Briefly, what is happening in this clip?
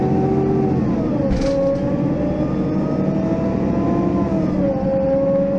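MAN NG 273 M18 articulated bus's LPG engine pulling away, heard from inside the bus.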